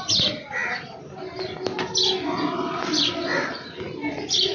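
Small birds chirping: a few short, high chirps about a second apart.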